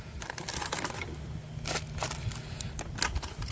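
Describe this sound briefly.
Plastic bags and bait packaging crinkling as a hand rummages through a plastic tackle organizer.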